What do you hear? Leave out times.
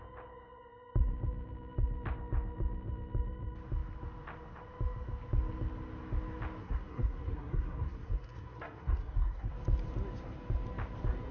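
Low, irregular throbbing thumps like a heartbeat, under a steady hum, with a few faint clicks.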